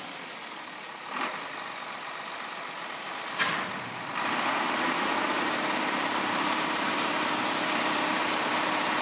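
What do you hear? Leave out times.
Tractor engine running a grain cart's unloading auger.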